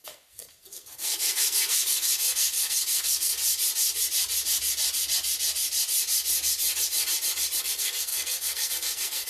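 Damascus steel knife blade being hand-sanded with an abrasive block, in rapid back-and-forth rubbing strokes, about seven a second. The sanding starts about half a second in and keeps an even rhythm.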